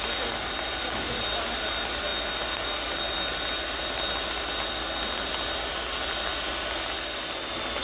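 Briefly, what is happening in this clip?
Taiwan Railway DT668, a D51-type steam locomotive, standing in steam with a steady hiss and a thin high whine.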